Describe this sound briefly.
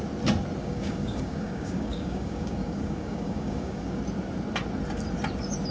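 Avanti West Coast Class 390 Pendolino electric trains.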